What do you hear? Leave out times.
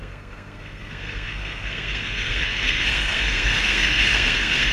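Vespa 250 GTS scooter's single-cylinder engine pulling away.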